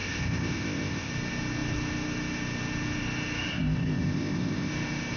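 Hydraulic bagging baler running: its electric motor and hydraulic pump make a steady machine hum with a thin high whine over it, swelling briefly about three and a half seconds in.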